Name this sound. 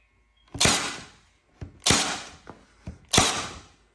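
stapler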